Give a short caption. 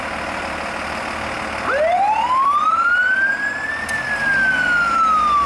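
Fire truck siren in wail mode.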